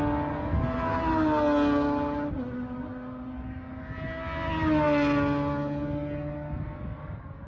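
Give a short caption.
Race cars passing at speed one after another, about seven loud pass-bys. Each engine note rises as the car approaches and drops in pitch as it goes past.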